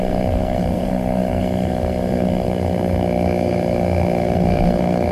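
Steady electrical mains hum with a buzzy stack of overtones, unchanging throughout; no other sound.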